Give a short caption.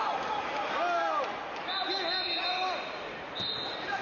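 Crowd and coaches shouting over one another in a large, echoing gymnasium during a wrestling bout.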